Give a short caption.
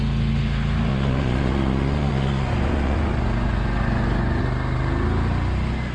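Engine of an Argo 8-wheel-drive amphibious ATV running under load as it is driven along a muddy track.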